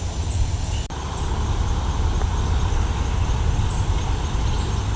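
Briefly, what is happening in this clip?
Outdoor ambience by a shallow flowing river: a steady low rumble and hiss with a few faint, short high chirps.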